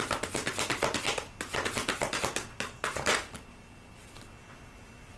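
A deck of tarot cards being shuffled by hand: a quick run of card flicks and clicks that stops about three and a half seconds in, leaving only faint room hiss.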